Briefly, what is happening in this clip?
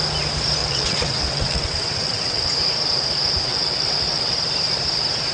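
Insect chorus: one continuous, steady, high-pitched trill.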